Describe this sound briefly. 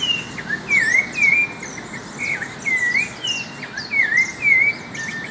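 Several wild birds calling in the trees.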